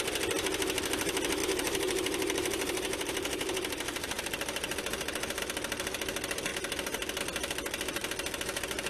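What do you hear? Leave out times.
Impact wrench hammering on a rusted truck body mount bolt.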